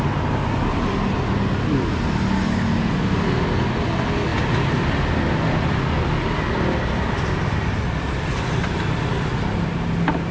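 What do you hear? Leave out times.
Steady road traffic passing on a busy street, a continuous low rumble of vehicle engines and tyres.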